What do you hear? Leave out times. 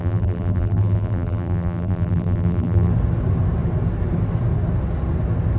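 Steady low road and engine rumble inside a car's cabin at freeway speed.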